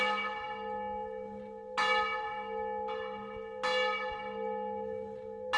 Soundscapes > Urban
Subject : Recording the church bells in Gergueil. Date YMD : 2025 August 31. Sennheiser MKE600 with stock windcover. P48, no filter. A manfroto monopod was used. Weather : Probably windy and a not far from raining. Processing : Trimmed and normalised in Audacity.